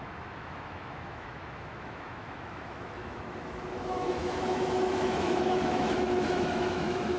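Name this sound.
train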